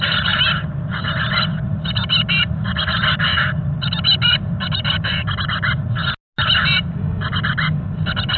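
Chickadee nestlings begging inside the nest box: bursts of rapid, raspy high-pitched chattering calls, over a steady low hum. The sound breaks off briefly about six seconds in.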